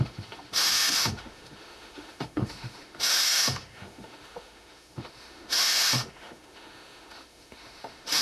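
Vacuum oil extractor's suction tube gulping air in four loud rushes about two and a half seconds apart, with faint crackles between them. The oil in the engine's sump has dropped below the tip of the tube, so it is drawing air along with the last of the oil.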